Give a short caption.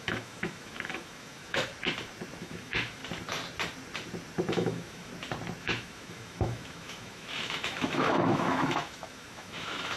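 Scattered clicks, taps and knocks of a small screwdriver and the plastic housing and trigger-switch parts of an opened Ferton 18V cordless drill being handled on a workbench.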